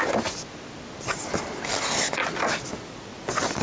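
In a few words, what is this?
paper handling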